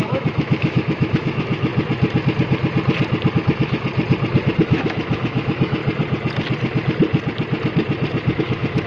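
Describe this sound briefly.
Outrigger boat's engine running steadily with a fast, even putter.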